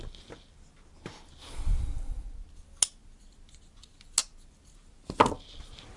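Two folding knives being handled: a low handling rumble, then two sharp metallic clicks of the blades and locks as they are closed, followed near the end by a louder knock and a softer one as the closed knives are set down on the newspaper-covered table.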